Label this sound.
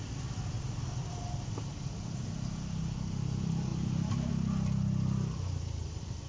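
rumble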